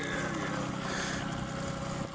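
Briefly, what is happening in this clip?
Boat motor running with a steady low hum while a fish is played on rod and reel.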